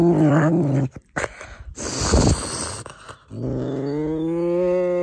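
A serval growling over a chunk of raw meat it is eating, guarding its food. A wavering, moaning growl breaks off about half a second in, then comes a loud sharp hiss, then a long, steady growl that rises slightly in pitch.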